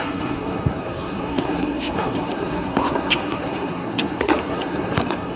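Tennis ball bouncing on a hard court and struck by racquets during a point: a string of short, sharp knocks at uneven intervals, the loudest about two and a half seconds in, over a hushed crowd. Applause dies away at the start and breaks out again near the end.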